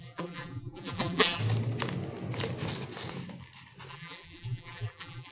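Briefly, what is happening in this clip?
A utility knife scraping and cutting at the taped paper wrapping of a parcel, with the paper and plastic packaging crinkling as it is handled: irregular scratches and crackles.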